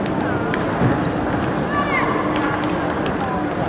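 Busy table tennis hall din: a background of many voices, scattered light clicks of celluloid balls from other tables, and a few short shoe squeaks on the sports floor.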